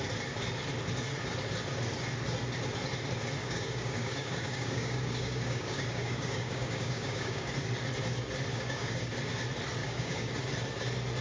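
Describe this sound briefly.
Ford 427 Windsor stroker small-block V8, carbureted with a hydraulic roller cam, running on an engine dyno: it idles steadily.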